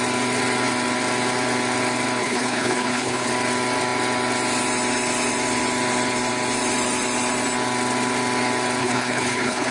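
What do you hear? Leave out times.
Electric band saw (bone saw) running steadily, a constant motor hum with a steady whine, its blade cutting through pieces of fish.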